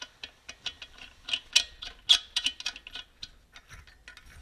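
Light metallic clicks and ticks, irregular, a few a second, as the shortened air-brake push rod and its threaded hardware are fitted back onto a truck's front brake chamber by hand.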